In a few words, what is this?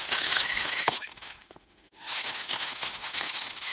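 RC car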